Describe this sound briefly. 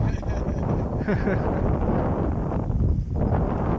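Wind buffeting the microphone hard, a loud, uneven rumble that rises and falls in gusts.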